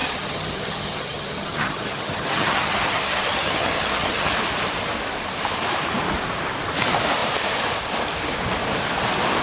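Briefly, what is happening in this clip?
Small waves washing onto the beach.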